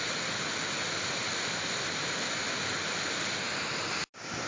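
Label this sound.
weir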